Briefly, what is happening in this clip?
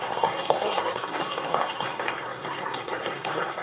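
Electric hot-water dispenser beeping as its button is pressed.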